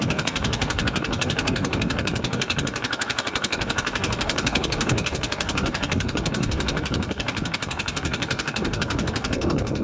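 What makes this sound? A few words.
motor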